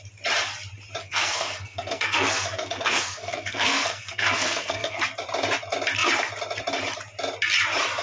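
Metal spoon stirring thick masala in a large kadai, scraping against the pan in repeated strokes, about one or two a second.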